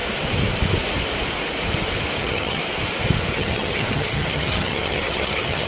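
Heavy tropical downpour: a steady hiss of rain on wet pavement and shelters, with irregular low thuds mixed in.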